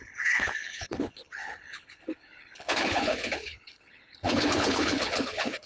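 Domestic pigeons in a wire loft, cooing, then two loud bursts of wing flapping as a pigeon flies in and settles on the perch, the first about halfway through and the second near the end.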